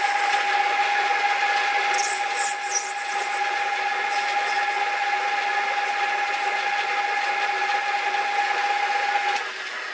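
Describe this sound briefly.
Old metal lathe running, its gear train giving a steady whine.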